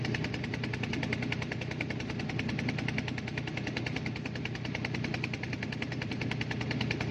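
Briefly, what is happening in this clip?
Boat engine running steadily under way, a fast, even pulsing beat with a low hum beneath it, mixed with wind and water.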